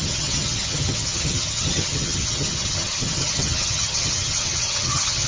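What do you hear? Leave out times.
Minced garlic sizzling in oil in a frying pan: a steady hiss, with irregular dull knocks underneath.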